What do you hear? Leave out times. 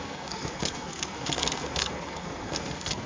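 Mountain bike ridden along a woodland singletrack: a steady rumbling noise, with dense, irregular clicks and rattles from the bike over rough ground.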